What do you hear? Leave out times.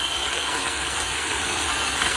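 IBELL EC16-18 1800 W electric chainsaw running and cutting into a tree trunk, a steady mechanical noise that grows gradually louder.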